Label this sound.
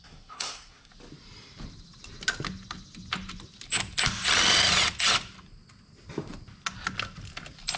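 cordless ratchet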